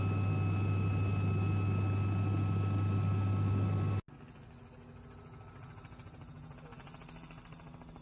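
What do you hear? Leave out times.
Light helicopter's engine and rotor drone heard inside the cabin, loud and steady.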